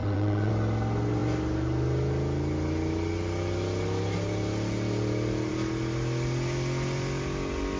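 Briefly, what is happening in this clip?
Turbocharged 5.3L V8 of a Chevy Tahoe accelerating hard in a street roll-on test, heard from inside the cabin.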